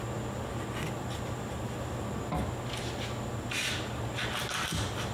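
A ceramic mug being taken out of a mug press: one sharp knock about two seconds in, then a run of quick clicks and rustles as the clamp is released and the mug lifted free, over a low steady hum.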